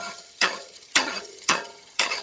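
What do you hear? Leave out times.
Butter and eggs sizzling on a hot steel flat-top griddle, a steady hiss. Over it come sharp metallic clacks that ring briefly.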